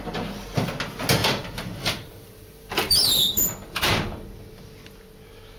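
A few knocks as a metal roasting tray goes into a gas cooker's oven. Then the oven door squeaks as it swings up and shuts with a bang a little past three and a half seconds in.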